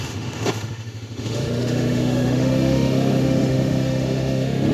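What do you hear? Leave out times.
ATV engine pulling hard under throttle while the quad is ridden over grass.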